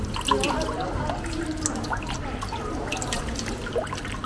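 Water poured from a small metal bowl over a little Buddha statue, splashing and dripping into a glazed ceramic basin, with many small scattered drips and splashes.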